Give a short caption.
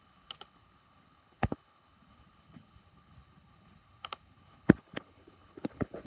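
Clicking and key presses on a laptop, in small clusters.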